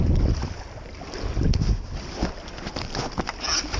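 Wind buffeting the microphone in low gusts, at the start and again about one and a half seconds in, with small handling clicks and knocks and one sharp click about one and a half seconds in.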